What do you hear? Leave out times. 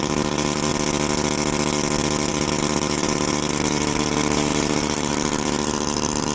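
Honda Ruckus scooter's 49cc single-cylinder four-stroke engine running at a steady pitch while cruising on the highway, with wind rushing over the microphone.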